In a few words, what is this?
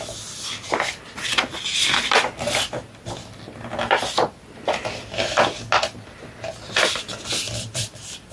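paper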